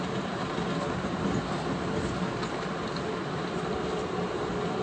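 Steady rumble of a moving train, heard from inside the passenger car, with a faint low hum and one sharp click just after the start.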